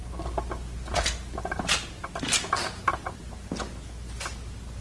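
Scattered light clicks, taps and rustles, irregular and about one or two a second, over a faint steady low hum: handling noise of a hand-held camera being moved around.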